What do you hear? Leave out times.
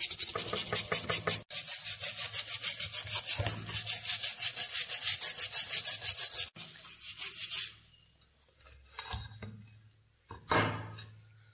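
Small wire brush scrubbing a rusty steel pistol part in soapy water: rapid back-and-forth scratching strokes, broken by two short pauses.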